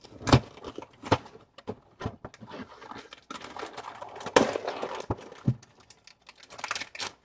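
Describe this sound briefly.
Cereal box and its bag being handled and small hard cereal balls poured into a bowl.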